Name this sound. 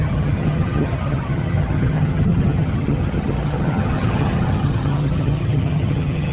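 car traffic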